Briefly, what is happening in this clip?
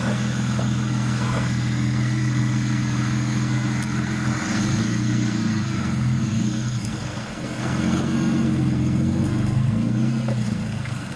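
Straight-piped Toyota Supra MKIV's rebuilt 2JZ straight-six running loud and steady.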